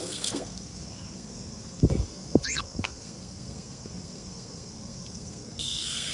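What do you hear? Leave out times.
Water from a garden hose running and trickling into an inflatable paddling pool.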